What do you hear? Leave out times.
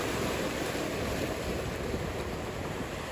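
Ocean surf washing steadily, with wind buffeting the microphone.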